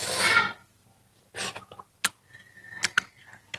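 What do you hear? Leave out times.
Close-miked eating sounds of a person chewing chili-braised goby fish: many short wet mouth clicks and lip smacks.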